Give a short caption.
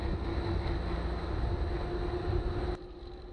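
Wind rumbling on a bike-mounted camera's microphone while riding on a highway, with a motor vehicle running ahead whose pitch rises slowly.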